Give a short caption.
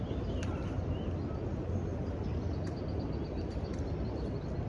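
Steady rush of river rapids, with faint short bird calls scattered over it.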